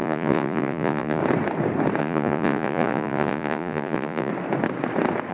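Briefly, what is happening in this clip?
Fireworks bursting and crackling, many sharp pops in quick succession, over a steady murmur of voices.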